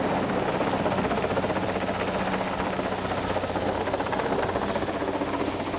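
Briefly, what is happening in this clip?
Sikorsky helicopter flying overhead.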